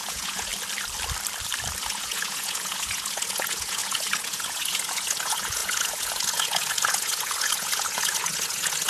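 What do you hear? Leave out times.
Water from a spring-fed garden waterfall trickling and splashing onto stones and pebbles.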